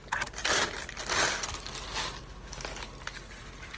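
Plastic poly mailer bag crinkling and rustling as it is pulled open by hand, in a few short bursts over the first couple of seconds, then quieter.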